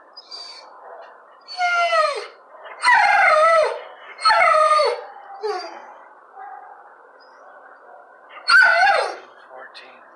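A dog in a shelter kennel giving a series of loud howling barks, each call sliding down in pitch. There are about five in all, the last near the end.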